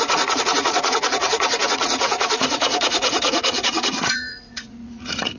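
Handsaw cutting through a reclaimed timber beam in rapid, even strokes, which stop about three and a half seconds in as the cut goes through. The blade rings briefly, then there are a few light knocks.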